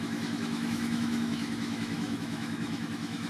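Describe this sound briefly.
A motor engine idling steadily, a low even hum with a fine regular pulse.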